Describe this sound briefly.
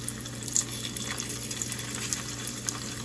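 Pork breakfast sausage links sizzling in hot bacon grease in a frying pan, a steady crackle of many small pops as more links are laid in.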